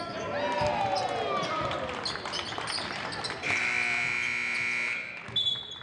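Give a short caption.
Indoor basketball game: a ball bouncing on the court among sneaker squeaks and players' and crowd voices in a large gym.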